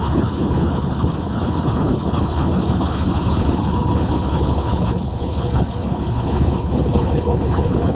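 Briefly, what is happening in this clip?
Old Chevrolet square-body dually pickup's engine running.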